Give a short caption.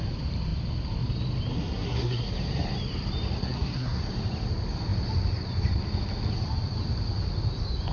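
Steady high-pitched insect drone with an even low rumble underneath and a few faint clicks.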